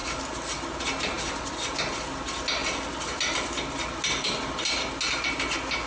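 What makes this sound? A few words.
metal parts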